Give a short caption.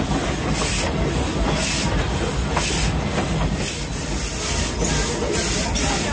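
Steam locomotive Alco No. 18, a 2-8-0, working steadily.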